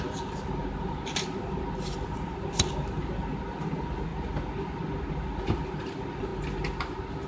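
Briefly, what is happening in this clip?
Steady background hum with faint steady tones, broken by scattered sharp clicks and light knocks from handling close to the microphone.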